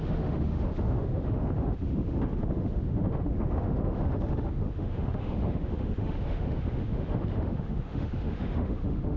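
Strong wind buffeting the microphone, steady throughout, over wind-blown chop and paddle strokes splashing around a surfski.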